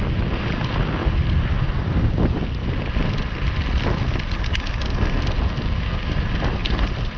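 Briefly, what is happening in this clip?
Wind buffeting the microphone of a camera on a moving bicycle, with a steady rumble of tyres on rough tarmac.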